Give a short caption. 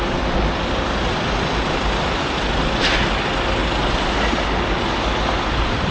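Steady city road traffic with heavy vehicles going by.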